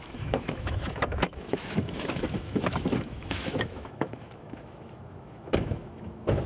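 Car doors being opened and shut as people climb out of a sedan, with handle clicks, clothing rustle and knocks; two sharp door slams near the end, the first the loudest.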